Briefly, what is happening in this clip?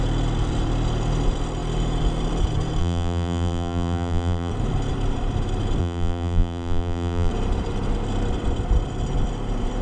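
Kawasaki Versys 250 parallel-twin motorcycle engine running steadily while riding, with road and wind noise.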